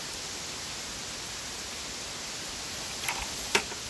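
Open fire burning a heap of clothing, nylon rain pants among it: a steady rushing hiss with two sharp crackles near the end, the second louder.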